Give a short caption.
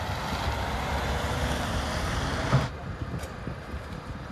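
Outdoor street ambience with vehicle noise, changing abruptly several times.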